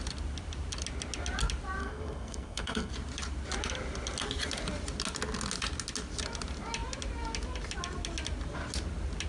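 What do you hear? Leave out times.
Hard plastic pieces of a 3D crystal puzzle clicking and scraping against each other as they are pushed into place, in irregular runs of small sharp clicks.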